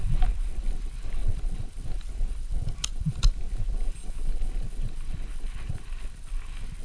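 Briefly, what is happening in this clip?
Rubbing and bumping noise on a camera mounted on a French bulldog's harness: irregular low thumps and rustle as the dog lying in the grass shifts and breathes.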